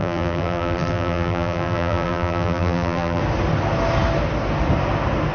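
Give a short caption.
Electric locomotive sounds. First the CRRC 'Bison' electric locomotive runs slowly along the track with a steady high tone over low rolling rumble.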